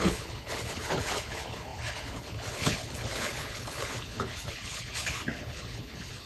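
Soft rustling and crinkling of a paper napkin as hands are wiped with it.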